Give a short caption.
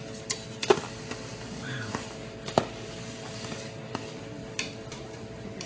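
Metal spatula and fork scraping and clinking on a steel teppanyaki griddle, with a few sharp clinks standing out over a steady hum.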